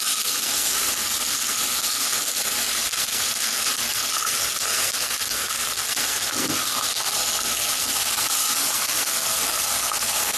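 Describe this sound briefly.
Raw bacon strips sizzling on a hot Blackstone griddle turned up high.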